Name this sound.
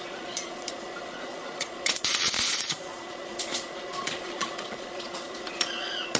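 metal tapping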